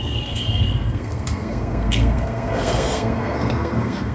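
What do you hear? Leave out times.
Close-miked eating: wet mouth clicks and smacks while chewing a handful of rice and curry, with fingers squishing and mixing rice on a steel plate.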